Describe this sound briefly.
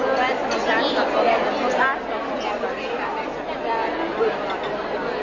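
Many people talking at once around a dinner table: a steady hubbub of overlapping voices, with a few light clinks of cutlery on plates.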